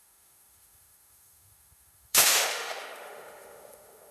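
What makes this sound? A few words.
rifle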